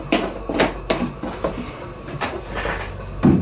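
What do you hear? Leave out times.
Model vertical steam engine running slowly on steam: faint, uneven clicks and taps.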